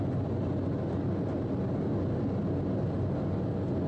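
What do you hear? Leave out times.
Steady cabin drone of an Embraer 190 jet airliner in flight: a low hum from the twin CF34 turbofan engines under a loud rush of airflow.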